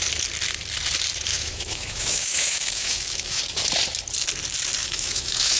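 Dry, dead heuchera leaves crackling and rustling as they are pulled and snipped off the plant with hand pruners, in quick irregular crinkles close to the microphone.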